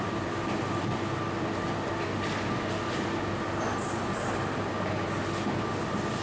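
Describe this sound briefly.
Steady rumble and rattling of a vehicle in motion heard from inside its cabin.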